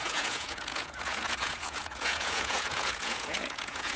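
Latex modelling balloons rubbing and crinkling against each other and against hands as they are twisted together, a dense crackling rustle that eases briefly about halfway through.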